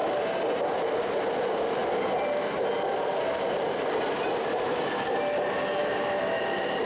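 JR commuter electric train in green-and-orange stripes moving along a station platform: a steady rumble of wheels on rail with faint motor whine tones above it.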